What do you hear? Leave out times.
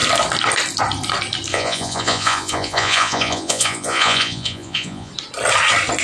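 Ingredients sizzling and frying in hot oil in a clay pot.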